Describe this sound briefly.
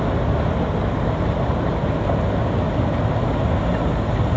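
Stone crusher machine running and crushing rock: a steady, even mechanical noise, heaviest at the low end, with no separate knocks standing out.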